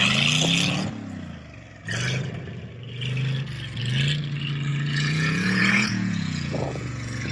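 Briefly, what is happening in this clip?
Old Chevrolet flatbed truck's engine revving as it drives across a field, its pitch rising and falling several times, with clattering and rattling along the way.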